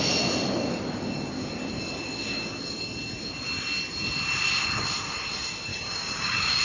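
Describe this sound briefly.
X-47B drone's turbofan engine spooling down on the carrier deck.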